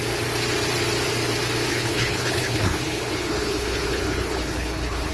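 Renault Symbol 1.2 16V four-cylinder petrol engine idling steadily from cold after four hours switched off. It runs smoothly, which is taken as the cure for its cold-idle vibration after a change to the right grade of oil.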